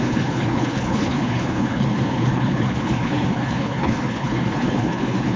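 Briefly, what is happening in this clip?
Kitchen range hood fan running with a steady hum.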